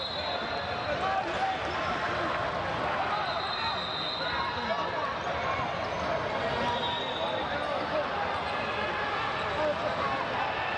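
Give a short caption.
A basketball being dribbled on a hardwood gym court amid steady chatter of many voices, with a few short high squeaks now and then, typical of sneakers on the floor.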